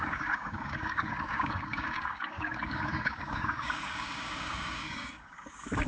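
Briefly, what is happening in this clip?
Scuba diver breathing underwater through a regulator.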